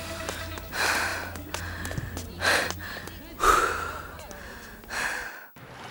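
A man gasping for breath after a hard run: four heavy, uneven breaths, then the sound cuts off abruptly near the end.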